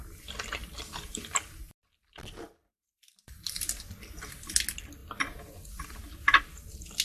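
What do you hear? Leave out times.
Close-miked chewing of shrimp: wet mouth clicks and crunchy bites.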